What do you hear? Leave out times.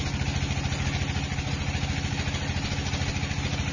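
Sawmill's engine running steadily at a constant speed, with an even hum and no change in pitch.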